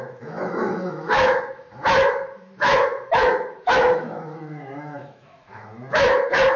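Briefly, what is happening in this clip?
Young German Shepherd barking at play, about nine sharp barks, several in quick pairs.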